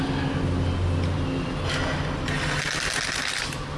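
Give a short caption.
Repeated short bursts of rapid metallic clicking and clatter from hand tools working on engine parts, with a steady low hum underneath.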